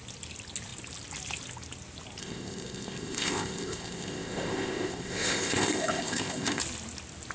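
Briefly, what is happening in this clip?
Wet mud and shallow water splashing and squelching as hands dig in a muddy creek bed.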